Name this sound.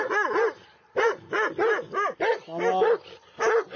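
dog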